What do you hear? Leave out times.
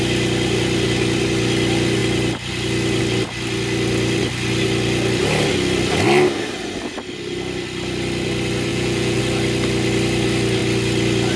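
A car engine idling steadily.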